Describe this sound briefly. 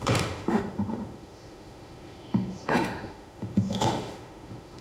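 Broad kitchen knife knocking on a thick wooden chopping block.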